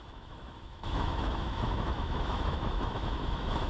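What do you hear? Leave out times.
Motorcycle ridden at speed: steady engine and road noise under heavy wind rushing over the helmet camera's microphone.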